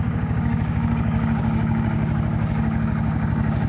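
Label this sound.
vehicle engine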